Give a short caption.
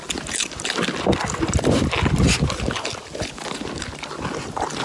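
Alpacas crunching carrots right against the microphone: crisp, irregular crackling bites.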